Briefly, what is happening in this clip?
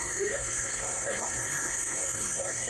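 Rushing water of a mountain waterfall and rocky stream.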